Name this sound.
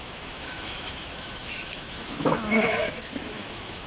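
cat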